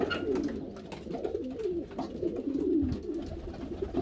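Domestic pigeons cooing, several low coos overlapping, each one bending up and down in pitch.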